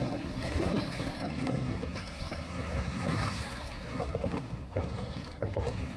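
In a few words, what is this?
wind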